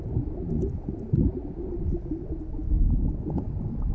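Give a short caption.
Underwater sound picked up by a GoPro action camera's microphone.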